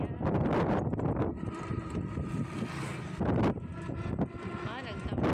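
A motor vehicle running during a ride, with wind buffeting the microphone in loud, uneven gusts. A short wavering pitched sound, like a voice, comes about four and a half seconds in.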